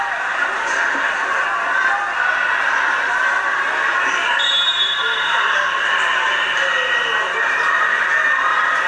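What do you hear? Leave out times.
Steady, indistinct chatter of a crowd in a gymnasium during a high school wrestling match, heard as the match video plays back through a TV speaker.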